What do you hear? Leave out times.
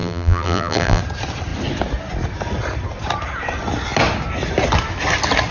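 Cardboard smartphone box and its paper insert being handled: scattered light taps and knocks with some paper rustle.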